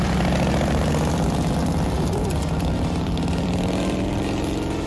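Cruiser-style motorcycle engine running loud as the bike passes close, its note rising near the end as it accelerates away.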